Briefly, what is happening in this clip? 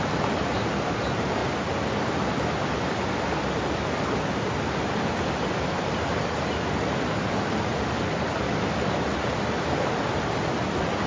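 Water pouring over a low concrete dam into churning white water: a steady, even rush that does not change.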